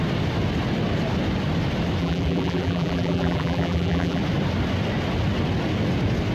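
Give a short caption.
Godavari River in flood: fast, turbulent floodwater rushing past, a loud, steady rumble of churning water.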